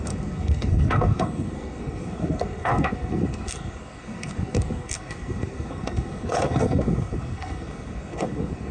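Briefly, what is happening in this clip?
Irregular clicks and knocks of a screwdriver and small metal and plastic parts as the wiring and electrical box of an air conditioner's indoor unit are worked on, about a dozen in all, over a low background rumble.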